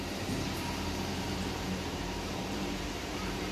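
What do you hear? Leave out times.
Steady low mechanical hum from a docked Kochi Water Metro passenger ferry's machinery.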